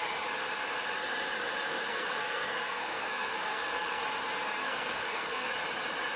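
Handheld hair dryer running steadily, a constant whine over the rush of air, blowing hot air onto clear plastic wrap around a gift basket to shrink it.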